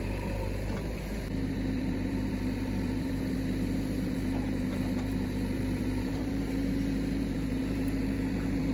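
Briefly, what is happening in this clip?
JCB 3DX backhoe loader's diesel engine running steadily while the backhoe arm digs and dumps soil.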